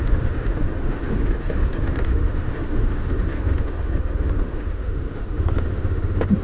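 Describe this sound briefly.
Hero XPulse 200's single-cylinder engine running under way on a wet, broken road, mixed with heavy wind noise on the microphone and occasional sharp ticks.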